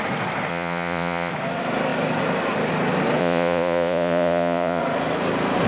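Small go-kart engines running, with one kart's engine whine rising steadily in pitch as it accelerates away from about one and a half seconds in.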